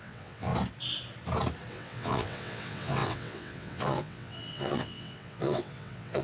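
Large tailor's scissors cutting through layered cloth: a steady run of snips, one about every 0.8 seconds, with one sharper, louder click near the end.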